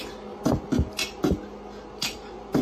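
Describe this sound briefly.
A cat's claws clicking on a hard vinyl tile floor as it walks.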